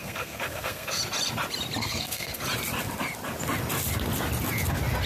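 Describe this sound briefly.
A dog panting, with dry brush rustling and twigs crackling as the camera moves through the scrub.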